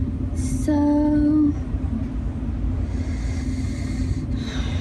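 A drawn-out spoken "so" about a second in, then soft breathing over a steady low background hum.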